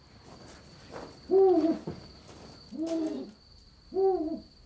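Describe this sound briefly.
An owl hooting.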